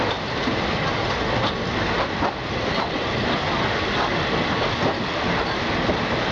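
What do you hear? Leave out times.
Passenger train running on the rails, heard from an open carriage window: steady running noise of the coaches, with the clickety-clack of the wheels over rail joints.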